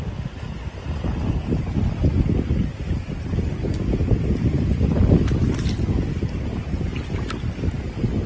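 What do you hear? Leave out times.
Wind buffeting the microphone, a low rumble that swells and fades, over shallow river water running across stones.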